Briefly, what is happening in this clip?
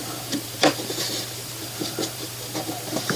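Plastic CD tray of an NAD C540 CD player being handled and fitted onto its drive mechanism: scattered light plastic clicks and rattles.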